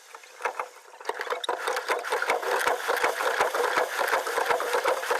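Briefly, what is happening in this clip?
Dense, rapid clatter of choppy water slapping against the bow of a rowing shell as it moves through the water.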